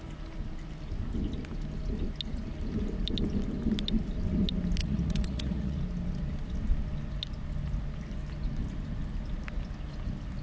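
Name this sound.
Geiger counter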